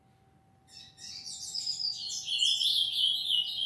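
A caged double-collared seedeater (coleiro) singing a fast, dense run of high chirping notes, starting about a second in and growing louder toward the end.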